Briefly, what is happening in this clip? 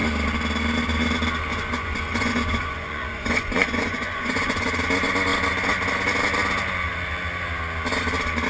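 Yamaha YZ125 two-stroke dirt bike engine running under way.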